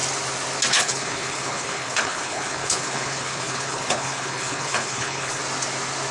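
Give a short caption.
Light metallic clicks and taps as the transmission's fluid filter and its bolts are set onto the valve body.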